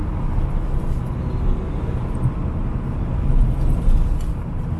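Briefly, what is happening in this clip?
A car driving, heard from inside: steady engine and road rumble, with the engine pitch rising a few times as it speeds up.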